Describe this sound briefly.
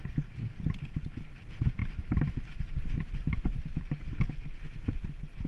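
Mountain bike riding over a bumpy dirt track, picked up by a handlebar-mounted camera: a steady rumble from the tyres and frame vibration, with irregular knocks and rattles as the bike jolts over ruts.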